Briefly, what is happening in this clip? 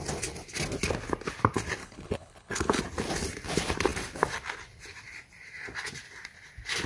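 Scored polypropylene sheet being pinched and creased by hand along its score lines: irregular crackles and sharp clicks as the plastic folds, with short quieter pauses between.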